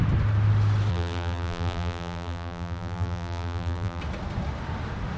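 Strong, gusty Santa Ana wind rushing through a pine tree's needles, with wind buffeting the microphone as a low rumble. A gust swells about half a second in, then eases.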